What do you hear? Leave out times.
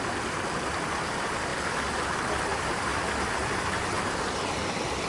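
Water running and splashing down a stone cascade fountain, a steady rushing that grows gradually louder.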